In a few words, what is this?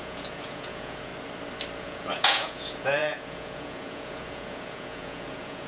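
hand tool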